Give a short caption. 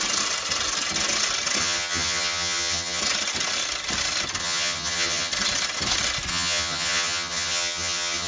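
An engine running steadily, with the rattle of a chain hoist's hand chain being hauled to lower a generator set.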